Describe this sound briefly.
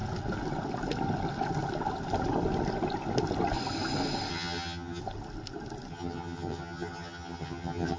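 Scuba diver breathing through a regulator underwater.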